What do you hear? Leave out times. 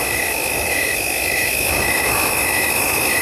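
Chorus of insects such as crickets.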